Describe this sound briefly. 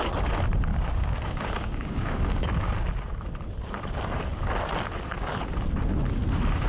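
Wind buffeting a GoPro Hero11's microphone as a skier goes downhill at about 25–30 km/h, with a deep rumble under the hiss of skis sliding and scraping over snow.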